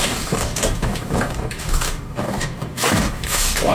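Foil-wrapped Panini Prizm card packs being pulled from their box and stacked: light rustling and soft clicks, with one louder scrape about three seconds in.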